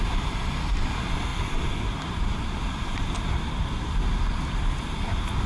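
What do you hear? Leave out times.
Steady roar of a rushing mountain river's white-water rapids, with wind rumbling on the microphone and a few light clicks.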